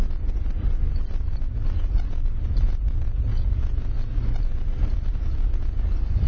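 1994 Holiday Rambler Vacationer motorhome driving forward under power. From the cab its engine and road noise make a loud, steady low rumble.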